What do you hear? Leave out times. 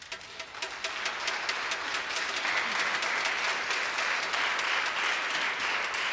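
Audience applauding a chamber orchestra's finished performance, preceded by one brief sharp sound. The clapping builds quickly to a dense, steady crackle.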